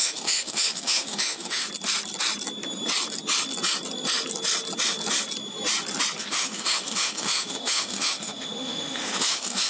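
Hand trigger sprayer squirting liquid fertilizer onto potted rice plants in quick repeated squeezes, about three hissing sprays a second.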